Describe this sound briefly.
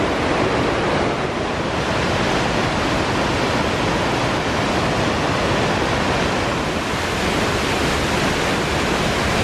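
Tall waterfall, Osprey Falls, plunging into its pool: a loud, steady rush of falling water.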